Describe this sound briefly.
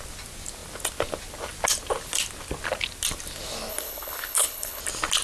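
Close-miked eating of meat curry and rice by hand: chewing and biting with many sharp, wet mouth clicks and smacks.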